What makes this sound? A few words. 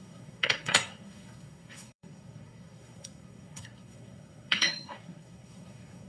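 whisk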